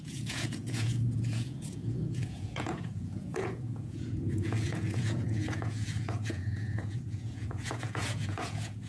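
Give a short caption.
Metal spoon stirring and scraping a soft flour-and-salt dough in a plastic tray, with irregular clicks and scrapes against the tray, over a faint low hum.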